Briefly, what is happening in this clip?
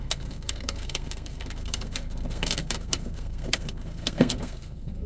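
Car engine idling steadily, heard from inside the cabin, while the windshield wipers sweep the glass.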